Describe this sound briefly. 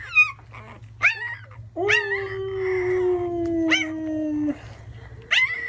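A small puppy howling: three long howls, each sliding down in pitch.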